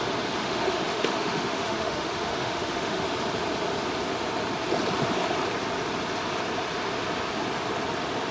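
Sea surf washing in over the shallows, a steady rush of small breaking waves.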